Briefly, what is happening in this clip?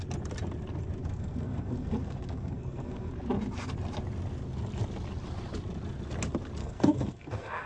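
Small fishing boat's outboard motor running steadily underway.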